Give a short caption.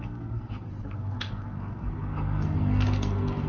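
A person chewing grapes, with soft wet mouth clicks and crunches scattered throughout.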